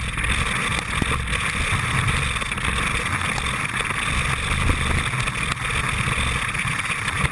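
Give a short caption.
Fischer skis running through snow, heard from a camera mounted on the ski: a loud, steady rushing hiss of snow and wind over an uneven low rumble.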